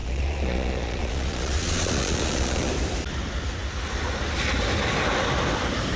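Small waves breaking and washing up a sandy beach, with wind noise on the microphone. The surf swells louder about two seconds in and again around five seconds in.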